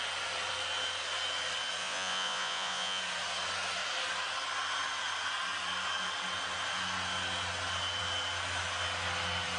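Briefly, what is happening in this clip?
Harbor Freight dual-action polisher with a 5.5-inch orange foam pad running steadily against a boat's gel coat hull, a constant motor whine, as it cuts and polishes out oxidation.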